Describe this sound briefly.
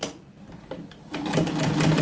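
Black domestic sewing machine stitching a seam in three runs of rapid, even needle strokes. The last run is the longest and fills the final third. Between the runs come a few short clicks.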